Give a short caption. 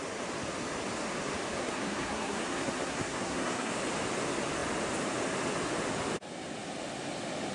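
Ocean surf breaking on a beach: a steady, dense wash of waves.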